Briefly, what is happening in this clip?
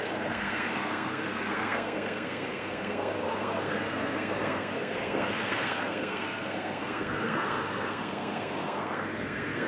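Vacuum cleaner running steadily as its floor nozzle is drawn over a cat's fur and a rug. The suction sound shifts as the head moves.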